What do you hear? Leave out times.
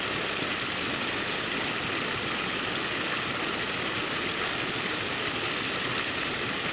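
Steady rush of water pouring over a rock ledge, an even hiss with no breaks.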